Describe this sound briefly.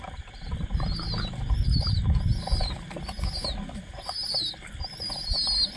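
Domestic pigeons at their grain.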